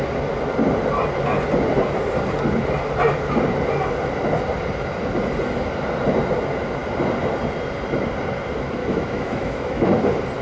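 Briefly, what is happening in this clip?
Inside the cabin of a JR East Takasaki Line electric train running at speed: a steady rumble of wheels on rail with a steady hum and irregular low clacks from the track.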